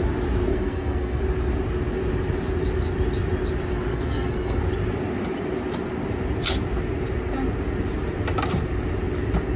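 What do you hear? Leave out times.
Steady parking-lot background of low rumble and hum.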